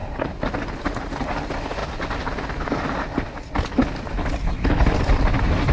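Mountain bike rolling downhill over a dirt and rock trail: steady tyre noise on the ground with a constant rattle of chain and frame as it goes over bumps.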